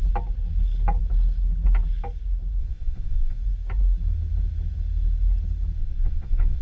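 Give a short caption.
Lifted Subaru Impreza wagon driving slowly over a leaf-covered dirt trail, heard from a camera mounted on the outside of the car: a steady low rumble, with scattered light clicks and knocks.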